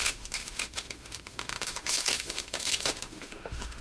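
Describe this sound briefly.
Foil Pokémon booster-pack wrappers crinkling and rustling as they are handled, in short irregular crackles.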